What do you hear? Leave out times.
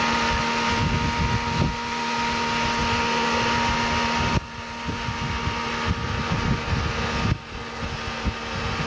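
Tow boat's outboard motor running at speed, a steady drone, with wind buffeting the microphone.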